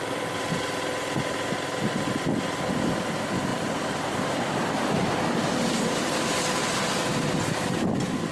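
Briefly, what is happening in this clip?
Engine of a tracked bulb-planting machine running steadily with a constant hum.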